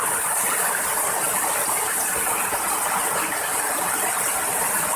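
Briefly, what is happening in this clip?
Shallow rocky stream running over small cascades between boulders: a steady splashing and gurgling of water with no let-up.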